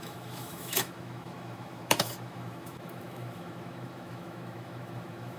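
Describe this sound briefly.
Scattered clinks and clacks of cookware and utensils being handled, over a steady appliance hum.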